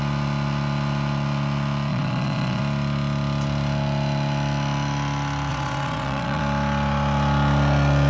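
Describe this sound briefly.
Small electric air compressor running with a steady hum.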